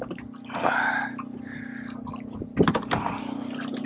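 A just-caught gray trout (weakfish) being handled on a boat. There is a brief splash of water about a second in and a cluster of sharp knocks near three seconds, over a steady low hum.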